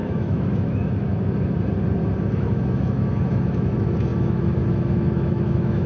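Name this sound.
bus engine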